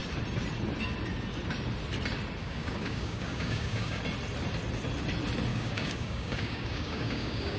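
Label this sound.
freight train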